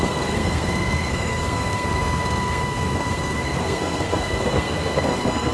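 Military helicopter in flight, heard from inside the cabin beside the open door: a loud, steady rotor and engine noise with a constant high whine over it.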